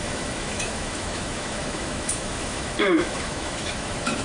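Light clicks and taps of a kitchen knife against a plastic cutting board and a ceramic plate while slicing cooked pork tenderloin, with one short, louder pitched sound about three seconds in.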